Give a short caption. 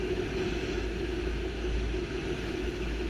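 Cabin noise inside a CASA C-295 transport aircraft in flight with its rear cargo ramp open: a loud, steady drone of its two turboprop engines with a low rumble, mixed with wind rushing past the open ramp.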